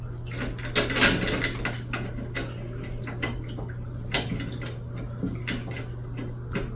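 Scattered light clicks and taps of metal rack parts and screws being fitted by hand during assembly, with a brief louder scrape about half a second in, over a steady low hum.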